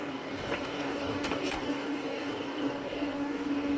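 A faint steady low hum with a few light clicks, one sharper click about one and a half seconds in, in a car with its ignition switched off.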